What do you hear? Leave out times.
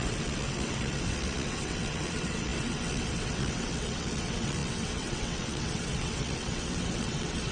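B&C industrial 300 lb-load washer-extractor in its high-speed final spin: the belt-driven drum, pulley and motor run with a steady, loud whir and rush.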